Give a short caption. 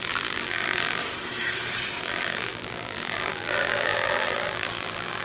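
Garden hose spray nozzle jetting water against the underside of a lawn mower deck, a steady hiss with a few sharp clicks.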